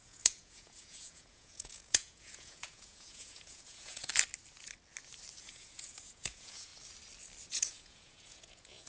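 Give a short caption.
Close-up unboxing handling sounds of phone packaging.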